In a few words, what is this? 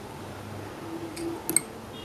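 multimeter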